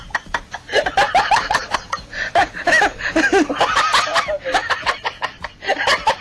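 Laughter from several voices laughing at once in short, bobbing bursts, a reaction to a joke's punchline.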